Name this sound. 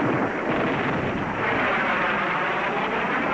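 jet fighter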